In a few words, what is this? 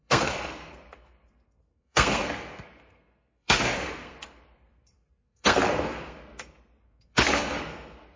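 pistol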